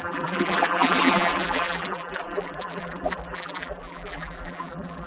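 Small sea wave washing onto a pebble and rock shore, swelling about half a second in and then fading, with a few faint clicks.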